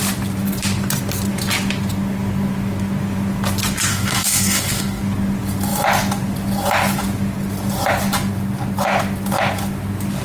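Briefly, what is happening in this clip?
Knife slicing lobster balls on a plastic cutting board.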